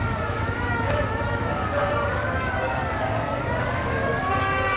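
Cars in a slow convoy, their engines running under a wavering, siren-like tone that rises and falls; about four and a half seconds in, a steady car horn starts sounding.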